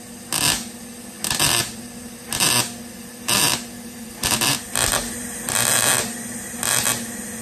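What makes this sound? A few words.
welder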